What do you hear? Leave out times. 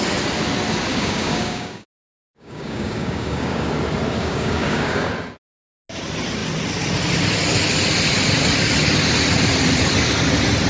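City street traffic on wet pavement: a steady hiss of tyres and engines from passing cars.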